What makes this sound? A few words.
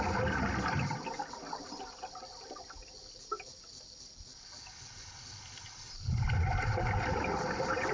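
exhaled bubbles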